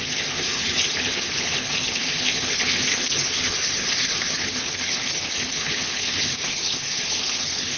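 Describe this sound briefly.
Raw pork slices frying in oil in a frying pan: a steady sizzling hiss that grows a little louder as more slices are laid in.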